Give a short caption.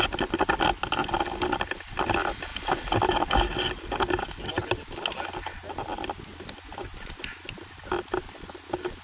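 Handling noise on an action camera's housing: rustling and scraping against clothing and harness.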